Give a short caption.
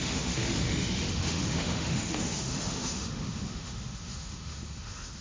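Goods train of covered box wagons passing close by.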